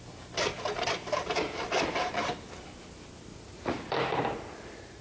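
A butcher's knife cutting through lamb leg tendons and scraping on a cutting board, in a run of short strokes, then two more a couple of seconds later.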